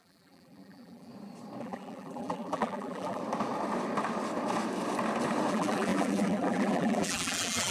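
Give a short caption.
Skateboard wheels rolling down a concrete driveway under riders seated on coolers.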